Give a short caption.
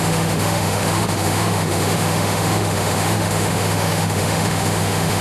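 Supercharged big-block V8 funny car engine firing up.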